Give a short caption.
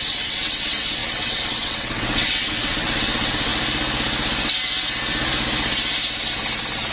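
Stationary single-cylinder diesel engine running steadily, driving a circular table saw that rips a coconut palm trunk lengthwise; the blade's cutting hiss drops away briefly a few times between cuts.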